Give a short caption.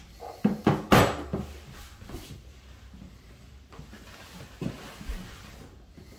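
A run of short knocks and clicks from household objects being handled and set down.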